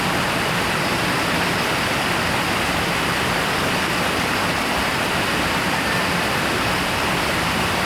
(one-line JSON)
{"title": "茅埔坑溪, Nantou County - Stream", "date": "2015-04-30 06:04:00", "description": "Bird calls, Stream sound, Chicken sounds\nZoom H2n MS+XY", "latitude": "23.94", "longitude": "120.94", "altitude": "470", "timezone": "Asia/Taipei"}